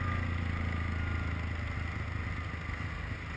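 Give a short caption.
Quad bike (ATV) engine running while riding along a road.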